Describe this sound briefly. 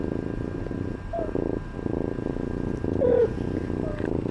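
Cat purring close to the microphone.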